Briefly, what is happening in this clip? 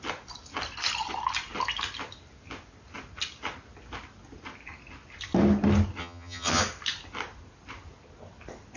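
Metal chopsticks clinking and scraping in a metal bowl of ramyeon, in short irregular bursts, with chewing between.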